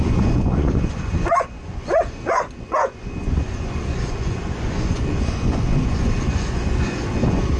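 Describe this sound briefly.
Steady low rumble of wind and boat noise on the camera microphone, broken by a dog's short barks.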